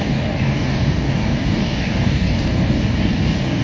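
Steady low background hum and hiss, with one faint tick about two and a half seconds in.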